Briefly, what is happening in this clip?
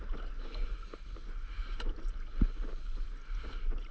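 Paddle strokes from a stand-up paddleboard on calm water: the blade dipping and pulling, with water swishing and dripping off it in an uneven rhythm.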